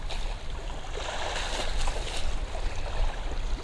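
Outdoor wind rumbling on the microphone over a steady wash of water.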